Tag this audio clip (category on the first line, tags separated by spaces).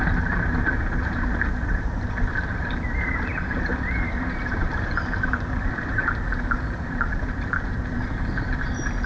Soundscapes > Nature
alice-holt-forest artistic-intervention data-to-sound Dendrophone field-recording modified-soundscape natural-soundscape nature phenological-recording raspberry-pi sound-installation soundscape weather-data